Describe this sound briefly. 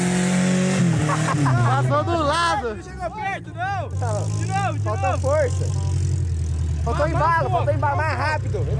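Chevrolet Chevette's four-cylinder engine revving hard, its pitch climbing and falling several times as the rear-drive car struggles for grip and spins its wheels on dry grass.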